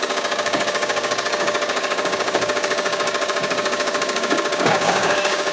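Mamod SE2 toy steam engine running steadily, its single oscillating cylinder chuffing in a rapid, even beat.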